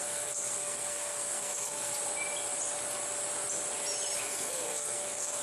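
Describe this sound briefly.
An outdoor insect chorus, crickets trilling steadily at a high pitch.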